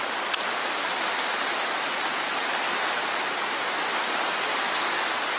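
Fast-flowing river water rushing steadily, with one short sharp click under half a second in.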